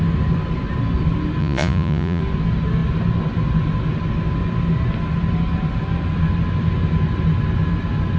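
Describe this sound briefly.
Coaster commuter train heard from inside a passenger car as it pulls away and runs: a steady low rumble.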